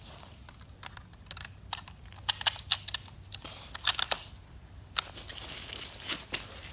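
Handling noise around a bolt-action rifle and a prone shooter: a run of sharp clicks and rattles about one and a half seconds in, more about four seconds in, and a lone click near the end, with rustling of clothing on grass.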